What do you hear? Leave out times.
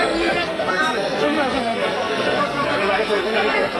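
A large crowd talking all at once: many voices overlapping in a dense, steady babble, with no single speaker standing out.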